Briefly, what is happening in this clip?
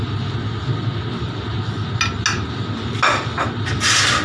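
Steady low machine hum of a kitchen.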